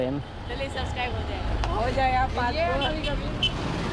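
Boys' voices calling out over a school van's engine running with a steady low rumble.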